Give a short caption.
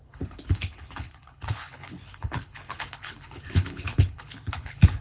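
A puppy shaking and worrying a leather hiking boot on a laminate floor: the boot knocks and scrapes against the floor while claws click and scrabble.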